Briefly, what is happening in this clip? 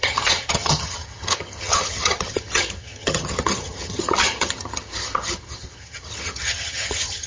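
Handling noises as the parts of a homemade tire shelter are moved and fitted together by hand: irregular clicks, knocks and rustling, with a few louder knocks spread through.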